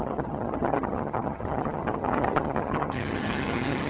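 Road and wind noise of a car driving along, heard from inside with wind buffeting the microphone. About three seconds in it cuts to a steadier background hum.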